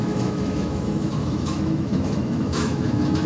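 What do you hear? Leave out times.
Automatic lift car travelling up its shaft non-stop: a steady machine hum and rumble.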